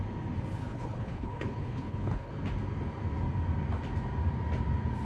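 Shopping-mall escalator running: a steady low rumble with a faint steady whine and irregular light clicks.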